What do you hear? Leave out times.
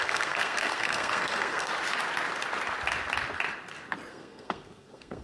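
Large audience applauding.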